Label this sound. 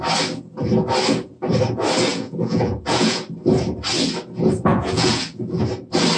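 hand plane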